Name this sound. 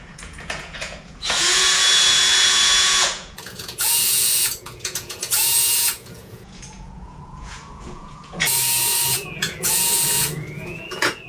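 cordless drill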